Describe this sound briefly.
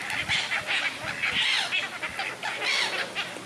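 Birds calling: about a dozen short, separate calls at irregular intervals over a quiet background.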